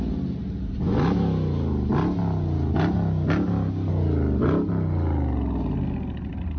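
A Dodge Charger's engine idles with a deep, steady rumble, and its throttle is blipped about five times in quick succession. Each blip is a short rev that rises and falls straight back to idle.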